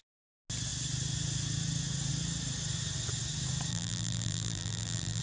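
Steady outdoor background: a continuous high, even insect drone over a low rumble, broken by about half a second of dead silence near the start.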